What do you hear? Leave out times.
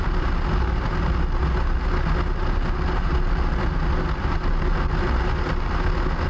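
Steady travel noise from a vehicle on the move: a loud, deep, even rumble and rush that holds the same level throughout, with no distinct events.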